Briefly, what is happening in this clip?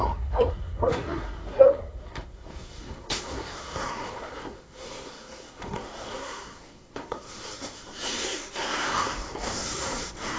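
A man breathing heavily in distress.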